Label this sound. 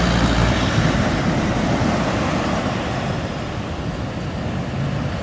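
boat engine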